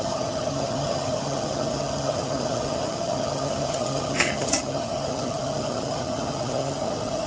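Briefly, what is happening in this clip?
Stainless-steel electric kettle heating water that is getting hot but not yet at the boil, a steady hiss and hum of the heating water.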